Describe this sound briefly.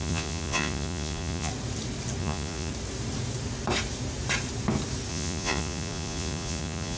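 Black slotted spoon stirring and scraping a thick fish-cake mixture in a nonstick skillet, with irregular taps of the spoon against the pan over a faint sizzle.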